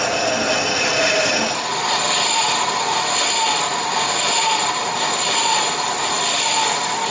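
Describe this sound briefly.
Vertical lathe turning a grey cast iron pulley blank: steady machining noise with a high metallic squeal from the cut.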